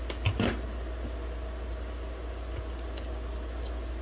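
Two quick knocks of a hard object set down on a craft table about half a second in, the second much louder, then faint light clicks of hands handling stones and craft pieces over a low steady hum.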